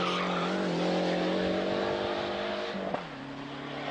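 Rally car engine running hard at steady high revs; about three seconds in there is a sharp crack and the engine note drops suddenly to a lower pitch.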